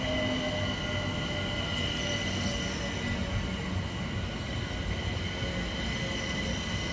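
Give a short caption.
London Overground Class 378 Capitalstar electric train arriving at a platform.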